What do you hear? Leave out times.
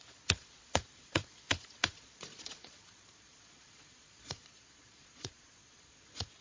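Machete chopping through a bundle of kepompon plant stems laid on a log.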